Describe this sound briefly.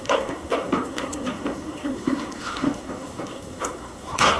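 A bar of chalk coated in black cream being bitten and chewed: crisp, irregular crunching in clusters, with quieter stretches between.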